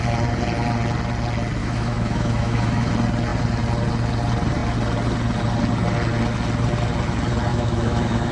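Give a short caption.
Sikorsky S-76 air ambulance helicopter running on the ground with its rotors turning, a loud steady turbine whine and rotor drone.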